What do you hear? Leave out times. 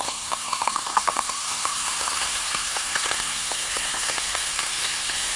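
Water pouring steadily into a vessel.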